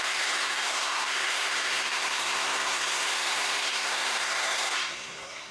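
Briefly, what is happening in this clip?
A 6,000 rpm angle-grinder-style buffer with an orange buff and brown compound runs steadily against an aluminum driveshaft.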